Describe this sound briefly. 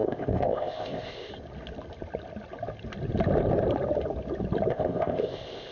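Underwater scuba breathing.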